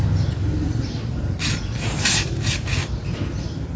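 Aerosol penetrating oil (RP7) sprayed through its straw into a rusted angle grinder's gear head in several short hissing bursts, the loudest about two seconds in, soaking seized screws to loosen them.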